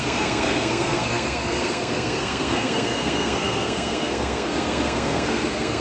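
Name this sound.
subway train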